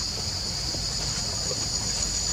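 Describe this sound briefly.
Steady, high-pitched chorus of insects, with a few faint clicks now and then.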